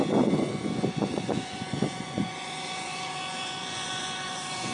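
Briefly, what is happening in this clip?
Radio-controlled model helicopter flying.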